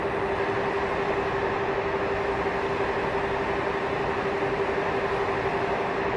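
Stationary trains idling at the platform: a steady mechanical hum with one constant tone in it.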